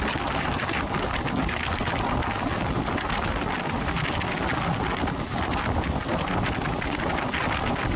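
Indian Railways passenger train running at speed: steady wind rush over the microphone with the rumble and irregular clatter of the coach's wheels on the rails.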